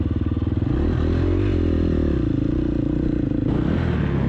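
Dirt bike engine running at low revs with an even beat, then revving up about a second in and holding steady revs as it pulls away.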